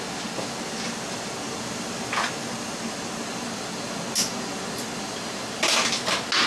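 Scattered clicks and light clatter from hands handling power cables and objects on a desk: one click about two seconds in, a sharper one a couple of seconds later, and a quick cluster of clicks near the end, over a faint steady room hum.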